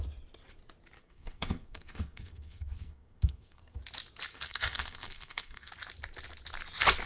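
Trading cards being handled with light clicks and taps, then a foil trading-card pack wrapper being torn open and crinkled from about four seconds in, loudest near the end.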